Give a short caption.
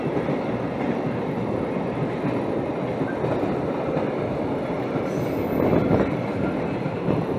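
Freight train of double-deck car-carrier wagons rolling past, a steady rumble and clatter of wheels on the rails.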